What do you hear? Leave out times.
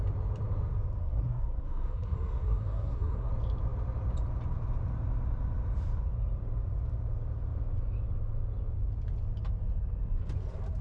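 Semi truck's diesel engine running at low speed, heard from inside the cab.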